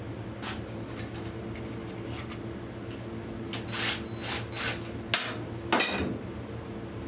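Metal hand tools knocking and clanking against an ATV's rear axle assembly. A scattered series of sharp knocks, the loudest bunched between about three and a half and six seconds in, one of them ringing briefly.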